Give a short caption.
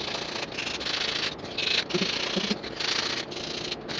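A white foam block being sanded with a flat sanding stick.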